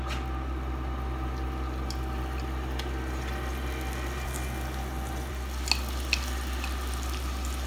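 Electric smokeless indoor grill running with a steady low hum, with faint scattered ticks and pops from veggie bacon pieces laid into hot olive oil on the grill plate. Two sharper clicks come a little past the middle.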